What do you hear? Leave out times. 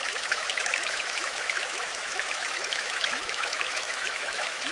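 Steady aquarium bubbling: a continuous water hiss dotted with many small bubble pops, even throughout.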